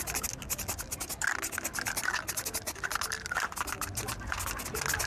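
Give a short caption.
Aerosol can of grey primer spray paint being sprayed onto plastic panels in many short hissing bursts.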